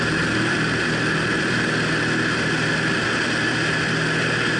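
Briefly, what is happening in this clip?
Single-engine light aircraft's piston engine and propeller running steadily at takeoff power through the takeoff roll and climb, heard from a camera mounted under the wing.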